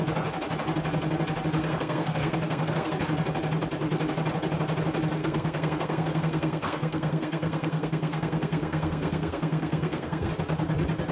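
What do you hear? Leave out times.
CNY E900 computerized embroidery machine stitching a design: a rapid, steady clatter of needle strokes over a low motor hum.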